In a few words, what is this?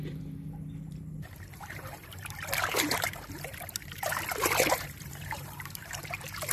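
waves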